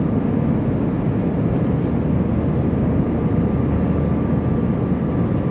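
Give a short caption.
Airbus A320-family airliner heard from a window seat over the wing in flight: a steady cabin roar of engines and rushing air.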